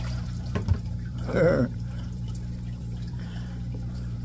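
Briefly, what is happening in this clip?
Water with fish in it poured from a bucket into an aquarium, trickling and splashing, over a steady low hum.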